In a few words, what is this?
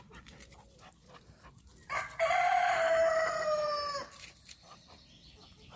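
rooster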